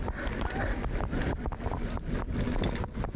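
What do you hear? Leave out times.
Mountain bike riding fast down a dirt trail: wind buffets the microphone, the tyres rumble over rough ground, and the chain and frame rattle and clatter continuously over the bumps.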